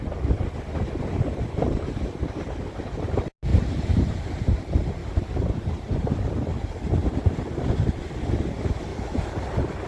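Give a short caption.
Strong gusty wind buffeting the microphone, with surf breaking on the beach behind it.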